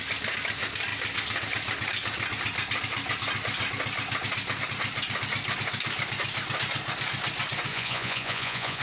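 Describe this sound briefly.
16 hp diesel engine running steadily under load, driving a fodder cutter through a belt and line shaft, with the cutter's blades chopping green fodder in a fast, even rhythm.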